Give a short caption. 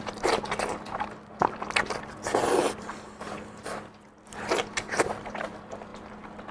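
Close-up chewing and biting of sweet-and-spicy sauced pork intestine: irregular wet, sticky mouth sounds and squelches with short pauses between them. A faint steady hum runs underneath.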